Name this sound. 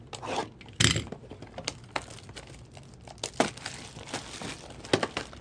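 card pack wrapper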